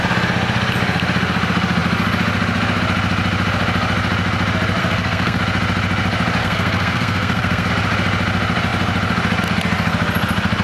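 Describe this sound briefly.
2017 Honda Rebel 300's single-cylinder engine idling steadily, just after starting.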